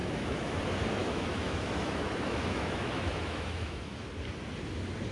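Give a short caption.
Ocean surf washing on a sandy beach, with wind buffeting the phone's microphone; the rushing noise swells and eases in waves.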